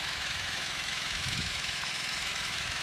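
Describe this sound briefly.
A power tool cutting into a gutter pipe in separate runs.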